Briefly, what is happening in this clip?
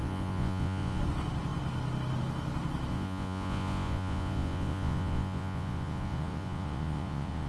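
MAN NG 313 articulated bus heard from on board: its diesel engine pulls hard.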